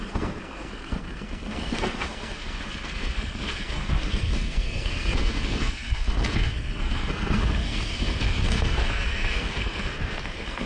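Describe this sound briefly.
Vitus Mythique 29 mountain bike descending singletrack: tyres rolling over dirt with wind on the microphone, and the bike rattling and knocking over bumps.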